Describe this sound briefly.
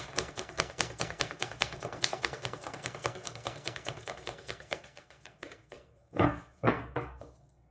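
A deck of tarot cards being shuffled by hand.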